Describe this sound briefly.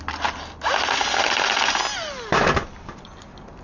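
Power drill with a step bit enlarging a hole for a wiring cable: two bursts of drilling, each winding down with a falling whine.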